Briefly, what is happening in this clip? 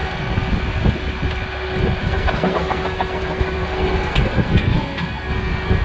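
Wind and sea noise on an open fishing boat offshore: a steady low rumble of wind on the microphone and water moving against the hull, with a faint steady hum running underneath.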